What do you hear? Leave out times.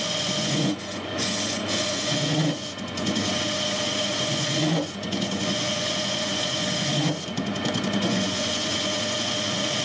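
Metal lathe running with a single-point tool cutting across the face of a lawnmower pulley, machining off a weld repair: a steady motor and gear hum with the scraping of the cut.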